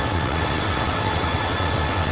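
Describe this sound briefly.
Diesel locomotive idling at a station platform: a steady low engine hum with a faint, even high whine over it.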